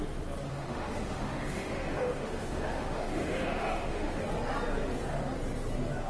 Quartier Nord, Bruxelles, Belgique - Bruxelles Nord
Long ambience of the platforms in the big train station of Brussels North.